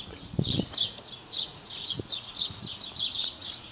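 Small songbirds chirping, a fast, continuous string of short high chirps, with two dull low thuds, one under a second in and one about two seconds in.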